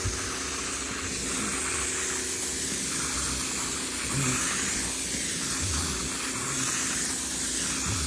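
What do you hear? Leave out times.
Upholstery extraction tool drawn over sofa fabric in repeated strokes: a steady hiss of suction and spray through the hose and wand over a steady machine hum. The hiss dips briefly several times between strokes, and there are two sharp clicks.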